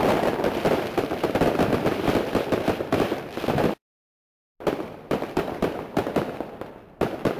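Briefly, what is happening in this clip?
Aerial fireworks display.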